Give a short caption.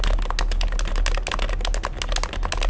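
Typing on a Norbauer Norbatouch keyboard, its lubed Topre switches fitted with silencing rings under MT3 keycaps.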